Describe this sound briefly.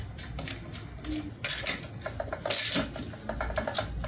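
Hand work on a bicycle engine kit's parts: light metallic clicks and handling taps.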